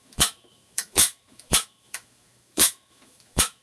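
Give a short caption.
Gedore Dremometer Type D torque wrench, set to 100 ft-lb, clicking as it trips at the set torque: its lever slips and snaps against the aluminium body.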